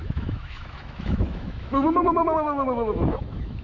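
Wind and boat-water noise on the microphone, then about two seconds in a long wordless vocal cry from a person, rising and then falling in pitch over about a second and a half.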